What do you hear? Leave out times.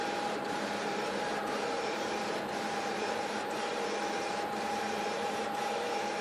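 Epson Stylus Pro 4800 large-format inkjet printer printing a glossy poster.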